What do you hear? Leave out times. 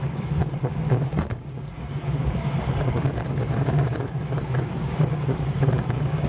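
Wind rushing over the microphone of a camera on a road bike riding at about 20 mph, a steady loud rumbling roar mixed with tyre and road noise.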